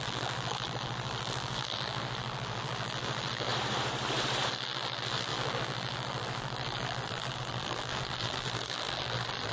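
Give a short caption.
A German shepherd's paws scraping and digging in wet beach sand.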